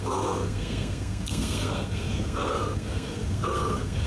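A man breathing hard through a cardio exercise: four forceful, breathy exhales about a second apart, in time with his side-to-side hops.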